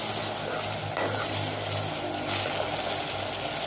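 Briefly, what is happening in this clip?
Sliced onions sizzling in hot oil in a steel pot, stirred with a steel ladle that clicks against the pot now and then.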